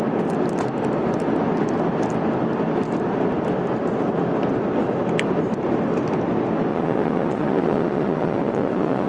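Steady cabin noise of an Airbus A350-1000 in cruise: an even rush of engines and airflow, with a few faint light clicks over it.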